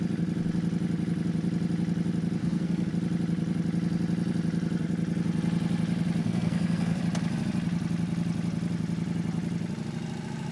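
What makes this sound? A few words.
motorcycle engine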